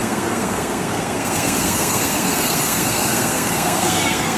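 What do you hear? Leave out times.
JR East E233-1000 series Keihin-Tohoku Line electric train pulling out of the station: its traction motors whine in rising glides as it gathers speed over a steady run of wheel and rail noise.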